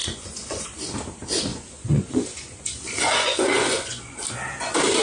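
People eating a meal of rice and curries by hand and with spoons, with small soft clinks and mouth noises. Two short, louder noises come in the second half.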